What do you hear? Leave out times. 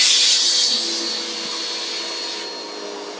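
Upright vacuum cleaner running with a steady whir and a thin high whine.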